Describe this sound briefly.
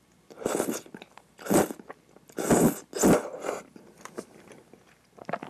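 Close-miked eating: mouth sounds of chewing and biting.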